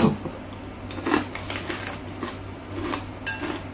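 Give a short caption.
Chopsticks clicking and scraping against a porcelain bowl while noodle soup is eaten, with chewing sounds.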